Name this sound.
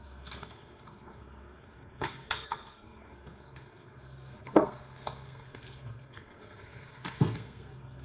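fuser unit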